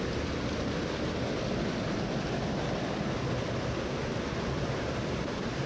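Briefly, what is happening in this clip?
Rushing water of a rocky stream, a steady even rush.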